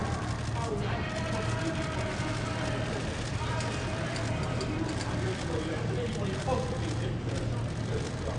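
Two men talking indistinctly at a distance, with many quick camera-shutter clicks scattered throughout, over a steady low street hum.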